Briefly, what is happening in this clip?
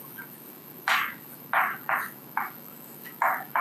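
Chalk writing on a chalkboard: about a dozen short, sharp chalk strokes and taps at an uneven pace, each fading quickly.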